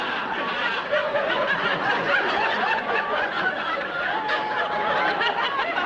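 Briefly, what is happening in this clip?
Studio audience laughing, a long unbroken wave of laughter from many people at once.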